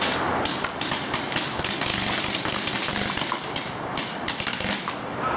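Paintball markers firing: irregular sharp pops, several a second, coming thickest about two to three seconds in.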